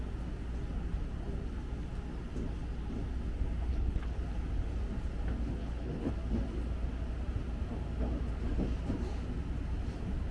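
KRL Commuter Line electric train running on the track: a steady low rumble with faint scattered ticks.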